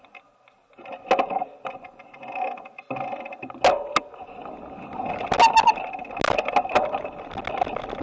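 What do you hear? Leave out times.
Bicycle ride heard from a handlebar-mounted camera: steady rattling and rolling noise broken by many small clicks and knocks.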